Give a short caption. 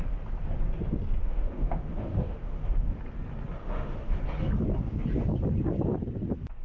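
Pickup truck rolling slowly across a gravel lot.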